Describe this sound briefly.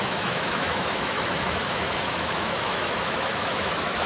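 Waterfall pouring into a rock pool.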